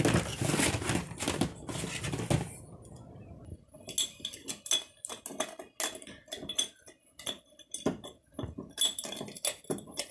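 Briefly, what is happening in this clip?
Art supplies being handled.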